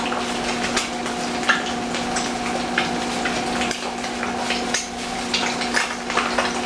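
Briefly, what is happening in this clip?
A clear plastic bag of sliced ham crinkling and rustling as it is handled and closed up. Behind it, a steady hiss with frequent small crackles, typical of eggs frying in a pan, and a steady hum.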